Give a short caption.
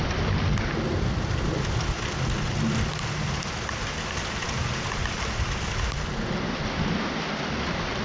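Heavy rain falling steadily.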